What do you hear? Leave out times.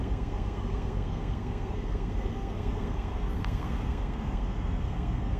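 Steady low rumble of an idling semi-truck diesel engine heard from inside the cab.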